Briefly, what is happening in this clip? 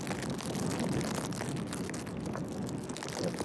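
A plastic grocery bag crinkling and rustling around a camera as its lens is swapped by hand.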